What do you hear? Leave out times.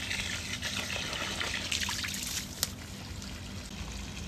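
Water pouring and trickling, with splashing that comes and goes as rice is washed.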